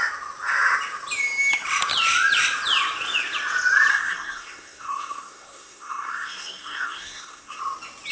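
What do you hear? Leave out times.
Crows cawing again and again, mixed with other birds' short repeated calls and bouts of chattering. A faint steady high tone runs underneath.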